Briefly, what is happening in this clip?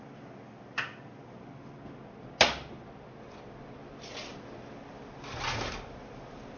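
Cut steel plate parts being handled on a steel work table: a string of clanks, knocks and short scrapes.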